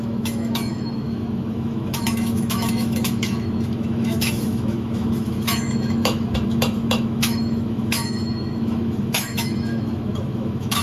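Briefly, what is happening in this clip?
Metal spatulas and utensils clinking and tapping on a flat-top teppanyaki griddle.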